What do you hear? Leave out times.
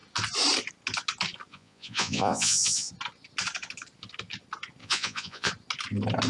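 Typing on a computer keyboard: quick, irregular keystrokes in short runs.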